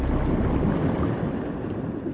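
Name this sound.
ocean waves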